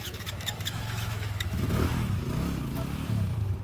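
Motorcycle engines running, with an engine note that rises and falls about halfway through.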